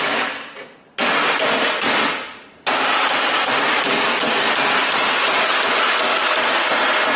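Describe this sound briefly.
A hammer pounding 18-gauge sheet steel freehand, forming a bend in a rust repair panel. The blows come in quick clusters with short pauses, each blow ringing briefly.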